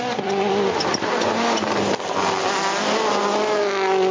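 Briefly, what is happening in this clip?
WRC Rally1 cars, a Ford Puma and a Hyundai i20 N, flat out on a gravel stage. Their turbocharged four-cylinder engines rev hard, the pitch climbing and falling again and again with gear changes and lifts through the corners, over a hiss of tyres and gravel.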